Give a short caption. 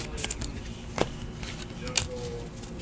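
Trading cards being handled and laid down on a table mat.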